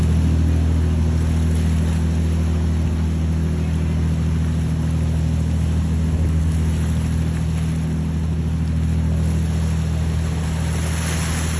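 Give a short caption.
Sport-fishing boat's inboard diesel engines running at a steady cruising speed, a deep, even drone.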